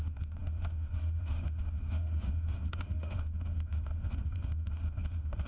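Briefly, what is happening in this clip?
Mountain bike rolling over a dirt and gravel track, heard through a handlebar-mounted action camera as a loud, steady low rumble with scattered small clicks and rattles.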